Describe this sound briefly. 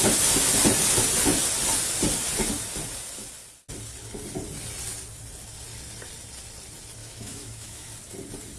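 Ground green-pea filling sizzling in a nonstick frying pan while it is stirred and scraped with a wooden spatula, a steady high hiss with small scrapes.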